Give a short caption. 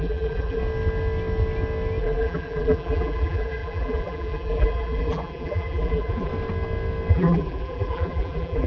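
Electric drive motor of a Sunstream Swiftshield boat-lift canopy running with a steady hum, its pitch rising slightly, as it swings the cover over the boat.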